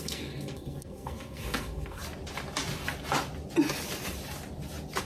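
Soft rustling of fabric with a handful of light clicks and taps as a zip-front waist trainer is wrapped around the waist and fastened.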